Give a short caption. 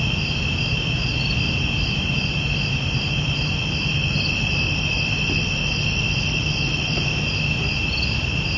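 Crickets chirring without a break: one continuous high trill and a higher chirp that pulses evenly, over a faint low hum.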